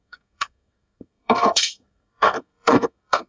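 A woman coughing and clearing her throat: a couple of faint ticks, then four short bursts about half a second apart starting a little under one and a half seconds in.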